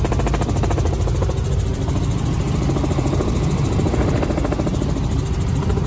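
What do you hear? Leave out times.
Helicopter in flight heard from inside the cabin: a loud, steady drone of engine and rotor, with a low hum and a fast, even beat from the rotor blades.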